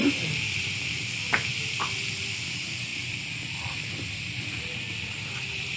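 Lump of margarine sizzling as it melts in a hot pot: a steady hiss, with a sharp pop about one and a half seconds in.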